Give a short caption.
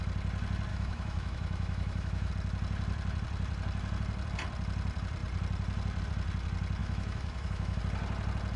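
Lucas Mill 618 portable swing-blade sawmill running steadily under load, its engine driving the circular blade through a beetle-killed lodgepole pine log.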